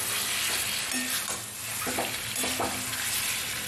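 Spice masala sizzling in a metal kadai as boiled eggs are stirred through it with a metal spatula, which scrapes and clicks against the pan several times.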